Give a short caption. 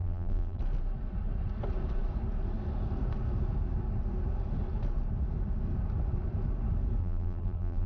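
Wind rumbling on the camera microphone of a moving bicycle, over a steady hum of road noise, with a few faint clicks.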